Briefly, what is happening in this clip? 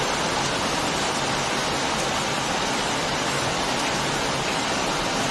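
Heavy rain falling steadily, an even hiss without a break.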